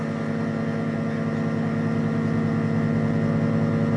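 Chevrolet 377 small-block V8 with dual four-barrel carburettors idling steadily.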